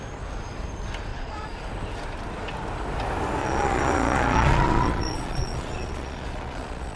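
Street traffic heard from a moving bicycle, with a steady low rumble of wind and road under it. A car swells up, passes close about three and a half to four and a half seconds in, and fades away.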